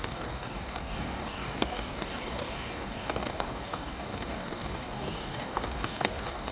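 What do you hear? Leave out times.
Steady rain falling, with many sharp individual drops tapping at irregular moments close by.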